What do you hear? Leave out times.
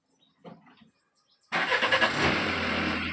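Suzuki Swift hatchback.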